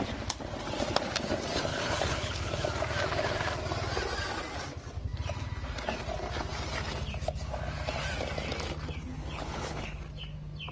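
Small electric motor of a homemade RC pickup truck running steadily while its tyres roll and crunch over dirt and gravel.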